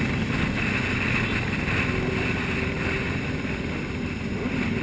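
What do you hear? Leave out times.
Motorcycle engines running steadily at road speed in a large group, heard from a rider's helmet camera with loud wind rush over the microphone.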